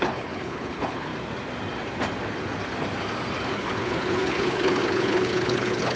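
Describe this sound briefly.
A heritage Class 101 first-generation diesel multiple unit running slowly past along the platform, its underfloor diesel engines running steadily.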